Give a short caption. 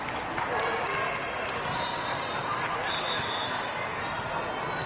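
Steady din of a large hall full of volleyball courts: many overlapping voices, with repeated sharp thuds of volleyballs being hit and bouncing, and a few short high squeaks.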